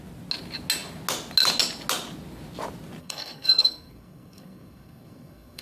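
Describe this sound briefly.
Ferrocerium fire-starter rod scraped with a metal striker.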